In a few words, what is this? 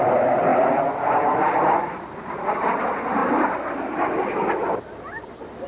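aircraft engine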